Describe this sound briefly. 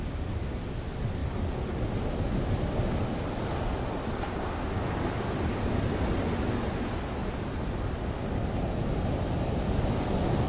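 North Sea surf breaking on a beach, mixed with wind buffeting the microphone.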